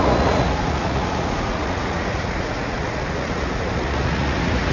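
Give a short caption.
Finwing Penguin FPV plane in flight: airflow rushing over the onboard camera's microphone, with the electric motor and propeller whining faintly underneath.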